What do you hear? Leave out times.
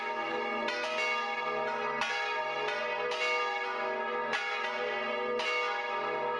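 Full peal of three swinging church bells, tuned to D♯, G♯ and B and cast in 1508, 1925 and 1952. Their clappers strike in a steady, overlapping rhythm and the tones ring on between strikes, heard close up in the belfry.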